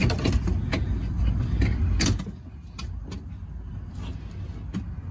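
Fuel pump wiring-harness connector being pushed into its socket on the fuel tank, with rustling handling noise, then snapping home with a sharp click about two seconds in; a few fainter ticks follow.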